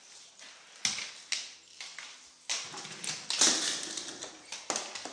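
Irregular sharp knocks and clatters with rustling, from objects and the camera being handled, the loudest a little past halfway.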